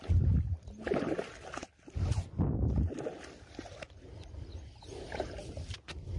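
Water splashing and sloshing in irregular bursts, roughly once a second.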